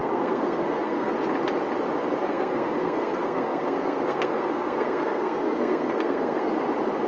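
Steady airliner cabin noise in flight: jet engines and rushing air heard from inside the cabin, with a few faint clicks.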